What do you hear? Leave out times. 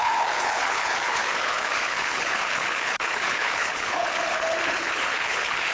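Audience applauding steadily, with a few brief calls from the crowd over the clapping.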